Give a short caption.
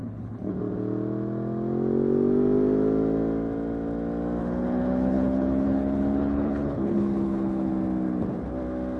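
Yamaha R1's inline-four engine through an Akrapovic exhaust while being ridden.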